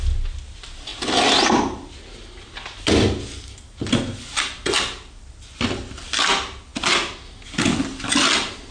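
Hand trowel scraping and smoothing wet plaster onto a door reveal, in a string of irregular strokes with a sharper knock a little over two and a half seconds in.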